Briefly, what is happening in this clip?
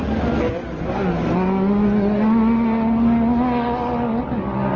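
Engines of racing side-by-side UTVs revving up and down as they run a dirt track with jumps.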